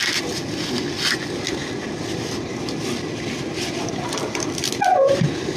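A knife scraping and tearing the dry fibrous husk off a coconut in short scratchy rasps, with a brief falling-pitched sound about four and a half seconds in.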